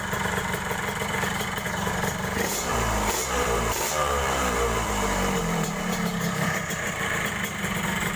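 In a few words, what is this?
motorcycle engine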